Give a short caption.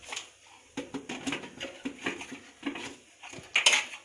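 Steel ladle stirring the watery rice and moong in an aluminium pressure cooker, clinking and scraping against the pot's sides while the liquid sloshes. The clinks come irregularly throughout.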